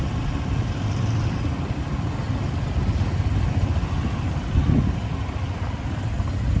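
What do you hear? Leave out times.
Engines of trucks and buses idling and creeping in a traffic jam, a steady low rumble with a few short louder peaks.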